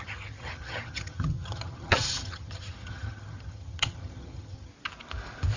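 Cardstock being handled and glued: paper rustling and sliding, light scratches and scattered small taps and clicks, with a soft knock and a brief rustle about one and a half seconds in as the layers are pressed down onto the table.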